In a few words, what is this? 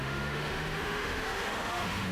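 motorcycle engine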